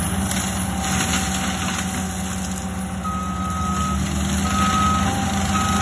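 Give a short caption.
ASV RT-135 compact track loader running steadily under load with its Fecon forestry mulcher head working brush.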